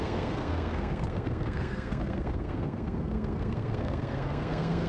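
Steady wind rushing over the microphone of a camera on the outside of an Alfa Romeo 4C at speed, with the car's turbocharged four-cylinder engine faintly underneath, its pitch rising slightly near the end.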